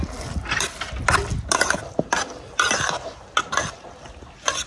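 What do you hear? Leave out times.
Metal fork clinking and scraping against an enamel pot as cooked rice is fluffed and stirred, in irregular sharp clicks with short scrapes between them.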